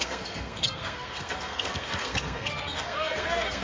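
Basketball dribbled on a hardwood court, a run of short bounces, over the background sound of the arena.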